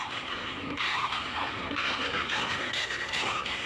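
Small battery-powered RC stunt car's electric drive motors running as it drives across a tiled floor, a steady noisy whine that gets louder about a second in.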